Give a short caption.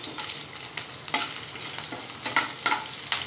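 Chopped green chillies sizzling in hot oil in a kadhai with mustard and cumin seeds and curry leaves.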